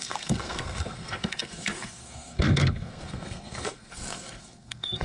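Hooked bass splashing at the surface beside a small boat as it is landed, with scattered knocks and clicks and one loud thud about two and a half seconds in. Two short beeps near the end.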